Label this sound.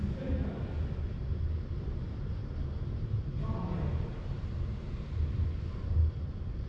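robot gripper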